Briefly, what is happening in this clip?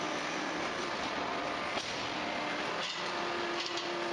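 800-ton hot forging hydraulic press at work.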